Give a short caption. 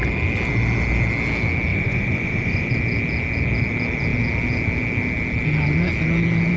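Crickets trilling steadily in one continuous high-pitched drone, with a low rumble underneath.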